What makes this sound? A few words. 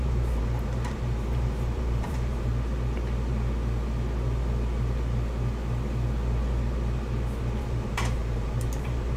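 machine hum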